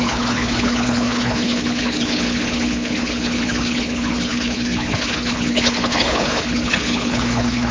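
Aquarium water running down a siphon hose and pouring into a large plastic trash can: a steady trickling splash, over a steady hum.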